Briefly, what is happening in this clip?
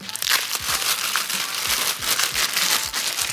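Clear plastic bag crinkling and rustling as a pair of new boxing gloves is handled inside it and worked loose.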